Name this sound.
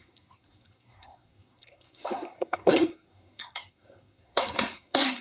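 cooking pots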